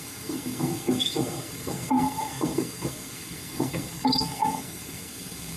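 Irregular light taps and clicks from a small finch moving about its cage, the loudest about two seconds in and again just past four seconds, with two faint high chirps.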